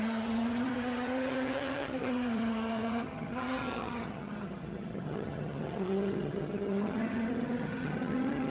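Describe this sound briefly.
Small race car's engine revving hard under full throttle, its pitch climbing, dropping sharply and climbing again several times as it pulls through the gears and lifts for corners.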